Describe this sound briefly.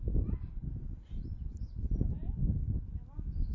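Irregular low rumble of handling and wind noise on a camera microphone as the handheld stabiliser rig is shaken. Birds chirp and children's voices come through over it.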